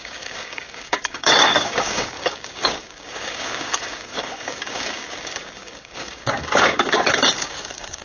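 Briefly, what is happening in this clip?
Empty beer cans and glass bottles clinking and clattering against each other in irregular bursts as they are handled and sorted from plastic bags.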